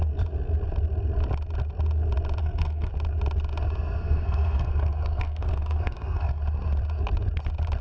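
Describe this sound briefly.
Steady low wind rumble buffeting a handlebar-mounted action camera on a mountain bike riding dirt singletrack, with frequent small clicks and rattles from the bike over the trail.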